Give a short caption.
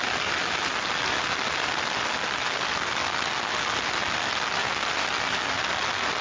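Steady rain falling, an even, dense hiss of drops with no let-up.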